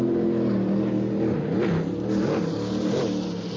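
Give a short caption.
High-performance offshore powerboat engines running at high speed, a loud, steady, deep drone whose pitch slides a few times as boats go by.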